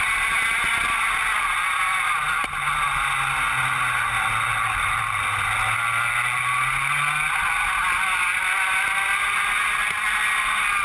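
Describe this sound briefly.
Rotax Max 125cc two-stroke kart engine at racing speed, its pitch dropping under braking into corners and climbing again on the straights, over and over.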